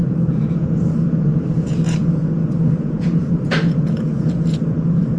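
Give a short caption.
Light metallic ticks and clicks of a small screwdriver and tiny screws being worked on an FPV drone frame.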